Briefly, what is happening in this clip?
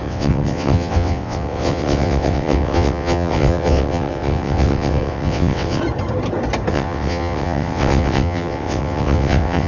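A 12¼-inch gauge miniature train running, heard from an open carriage: a steady rattle of wheels on track with many sharp clicks throughout.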